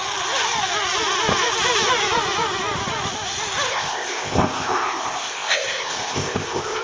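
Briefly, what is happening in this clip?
Small quadcopter's motors and propellers whining in flight. The pitch keeps wavering up and down as the throttle is corrected against the wind.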